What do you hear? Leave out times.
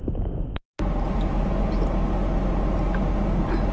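Steady low hum and rumble inside a car cabin, with a few faint clicks.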